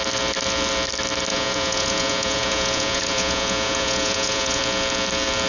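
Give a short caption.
VLF natural radio received on a Technics SA-350 receiver: steady power-line hum under a constant crackle of sferics, the clicks and pops of distant lightning, with a few louder pops standing out.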